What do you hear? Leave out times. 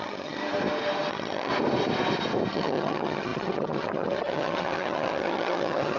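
Airbus A320neo airliner with CFM LEAP-1A turbofans, descending on approach with gear down and passing low overhead: a continuous jet roar carrying steady engine tones that slowly fall in pitch as it goes over.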